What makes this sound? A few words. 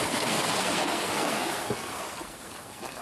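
waves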